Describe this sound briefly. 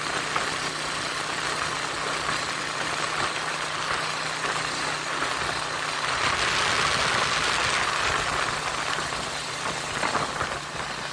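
Vehicle engine running steadily while riding along a road.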